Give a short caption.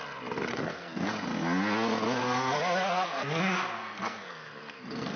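Yamaha YZ 125 single-cylinder two-stroke motocross bike being ridden hard off-road, its engine revving up and falling back again and again as the throttle is worked.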